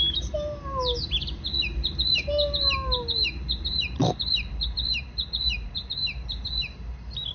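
Small birds chirping in quick, continuous high runs, with two lower falling calls about a half and two and a half seconds in. A single sharp click about halfway through is the loudest sound.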